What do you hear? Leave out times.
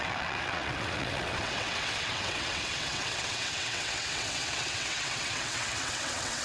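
Delta Air Lines Airbus A330 twin-engine jet on its takeoff roll and lift-off, engines at takeoff thrust.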